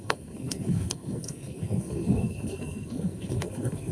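Campfire crackling: an uneven low crackle with scattered sharp snaps and pops, a few standing out about a third of a second, a second, and three and a half seconds in. A faint thin high tone comes and goes behind it.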